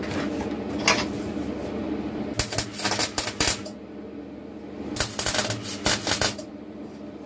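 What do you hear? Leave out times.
MIG welder tack-welding cutlery handles together.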